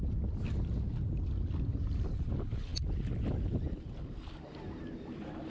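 Wind buffeting the microphone over open water, a loud fluttering rumble that eases off about four seconds in. A single sharp click comes about three seconds in.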